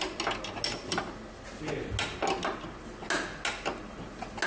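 Sharp metallic clicks at irregular intervals from a wrench working the spindle nut of a bush pressing tool, as the control arm bush is drawn into place.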